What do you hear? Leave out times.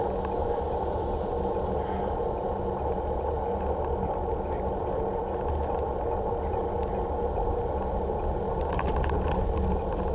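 Steady low rumble of wind and tyre noise picked up by a bicycle-mounted action camera riding on asphalt.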